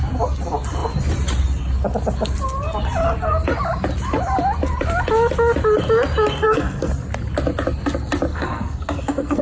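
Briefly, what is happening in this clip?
A backyard flock of chickens clucking on and off as they feed, with many small clicks throughout.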